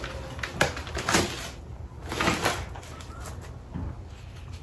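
A few faint, short rustles and taps from hands handling a paper instruction sheet and the parts of a wooden garden bed kit.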